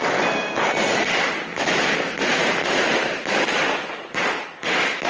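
Fireworks and firecrackers going off in a dense, continuous crackling and popping, with a short lull about four seconds in.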